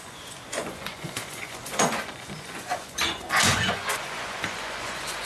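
A wooden door being opened and shut, with a few lighter knocks and clicks leading up to one loud knock a little past halfway. A steady background hiss follows.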